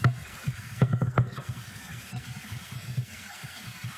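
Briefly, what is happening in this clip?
Roadside street noise: a steady rush of traffic.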